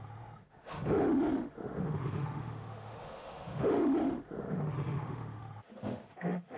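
Big cat roaring: a loud roar about a second in and another about three and a half seconds in, with a lower rough rumble between and short bursts near the end.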